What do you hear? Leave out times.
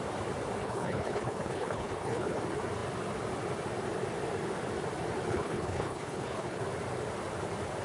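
Mountain stream running and splashing over boulders.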